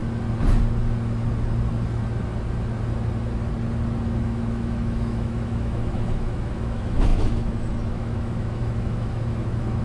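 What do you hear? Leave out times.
Inside a Meitetsu 6800-series electric train.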